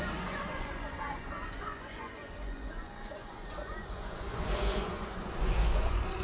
In the summer the cycle road surrounding Chuncheon is very well used. Some stretches of the course are elevated wooden paths that run over the water around a series of low cliffs.
Chuncheon, Gangwon-do, South Korea, 19 July 2015, 17:00